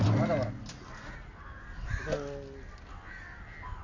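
Crows cawing repeatedly in the background, with a short loud burst of noise in the first moment.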